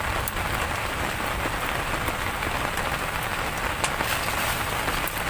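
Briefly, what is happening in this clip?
Steady rain falling, with a scatter of small crackles from a campfire burning close by.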